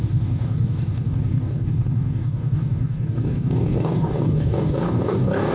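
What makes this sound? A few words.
ATV engine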